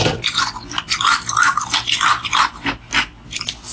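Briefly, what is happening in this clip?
Biting into and chewing a block of blue-coloured frozen ice held close to the mouth: dense, irregular crunching and crackling throughout.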